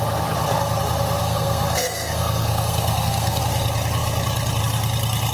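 Engine of a hot-rodded early-1960s Ford Falcon idling loud and close, a steady idle with a brief dip about two seconds in.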